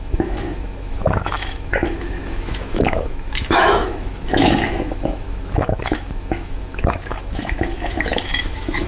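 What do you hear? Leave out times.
Matcha ice being chewed: irregular crunches of ice breaking between the teeth, mixed with wet mouth sounds of the melting ice.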